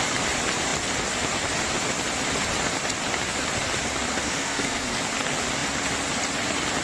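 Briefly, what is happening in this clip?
Steady rushing hiss of heavy rain together with fast-flowing brown floodwater running down a street, with no breaks or strikes.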